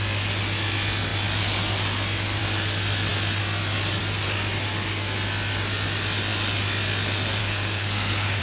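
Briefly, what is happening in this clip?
Mechanical sheep-shearing handpiece, driven from an overhead shearing machine through a down tube, running steadily with a constant low hum as it cuts through a Merino ewe's fleece.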